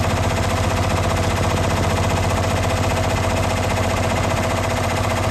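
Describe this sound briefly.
Multi-needle Brother embroidery machine running at speed: the needle bar hammering rapidly through the fabric in a steady clatter over the machine's hum.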